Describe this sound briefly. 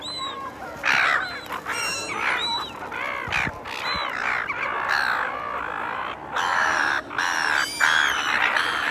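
A flock of silver gulls calling all at once, many short harsh squawks overlapping without pause.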